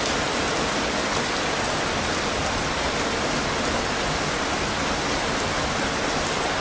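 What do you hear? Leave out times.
Steady rain falling, an even hiss of many drops with faint scattered individual drop ticks and no change in intensity.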